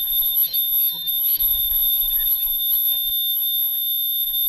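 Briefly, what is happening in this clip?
Disposable mask machine running: a steady high-pitched whine with a faint repeating low pulse underneath.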